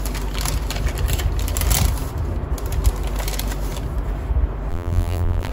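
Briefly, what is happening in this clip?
Paper pages of a handmade junk journal being turned and handled: irregular rustling and crinkling of kraft and tissue-paper pages.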